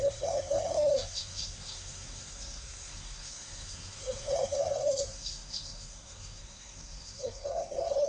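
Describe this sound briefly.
Spotted dove cooing.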